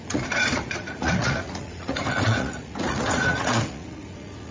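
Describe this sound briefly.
Hydraulic crawler excavator's diesel engine running steadily while the bucket digs into soil and brush.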